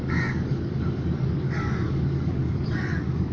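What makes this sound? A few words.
bird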